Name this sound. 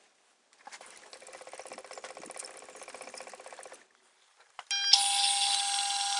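milling machine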